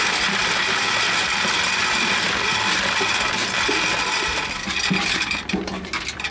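Wood pellets pouring out of a pellet grill's hopper clean-out chute into a plastic bucket, a steady rushing hiss. About four and a half seconds in, the hiss gives way to scattered clicks and knocks as pellets are scraped out of the hopper by hand.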